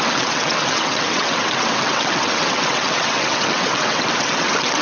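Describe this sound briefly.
Shallow stream running over rocks and small riffles: a steady babble of water with no change.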